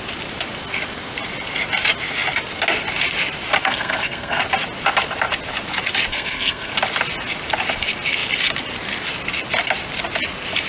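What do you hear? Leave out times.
Close handling noise at a car's front wheel arch: irregular clicks, scrapes and rustles, with a few sharper clicks scattered through.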